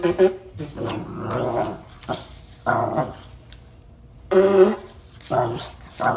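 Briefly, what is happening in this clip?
French bulldog growling and barking in short spells, in between honking blows through a cardboard wrapping-paper tube.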